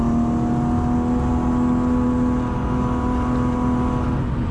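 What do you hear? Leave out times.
BMW E36 323i's 2.5-litre straight-six on a Supersprint exhaust, heard from inside the cabin, pulling hard at high revs on track, its pitch climbing slowly.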